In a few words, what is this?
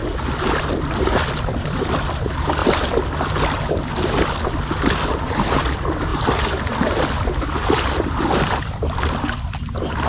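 wading water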